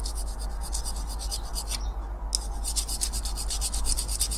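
Metal hand file rasping in rapid short strokes, several a second, across a rivet end on a die-cast toy car's metal baseplate, with a short break about halfway. The rivet end is being flattened so a punch can be set on it.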